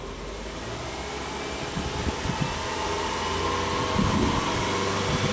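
Exhaust note of a Subaru Legacy Outback's EJ25 2.5-litre flat-four engine, heard from behind the car as the engine is revved slowly, growing steadily louder and higher.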